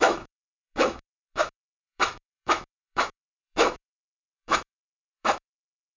Sound effects > Objects / House appliances
SWSH-Blue Snowball Microphone, CU Swishes, Simulated Using Nails On Plastic Tray 03 Nicholas Judy TDC
Swishes. Simulated using fingernails scratching a plastic tray.
Blue-brand, swish